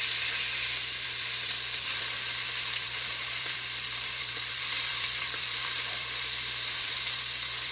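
Beef short ribs sizzling steadily as they sear in hot oil in an enameled cast-iron Dutch oven, pressed down with tongs to build a crust.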